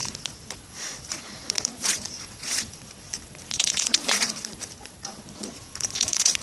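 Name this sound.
slime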